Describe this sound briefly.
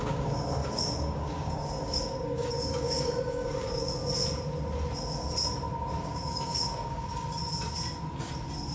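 Eerie ambient sound-design drone: a low rumble and a steady hum.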